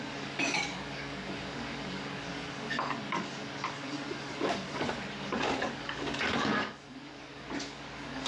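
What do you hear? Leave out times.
Metal parts of a 231J transfer case clinking and clanking as it is taken apart by hand: a string of separate knocks.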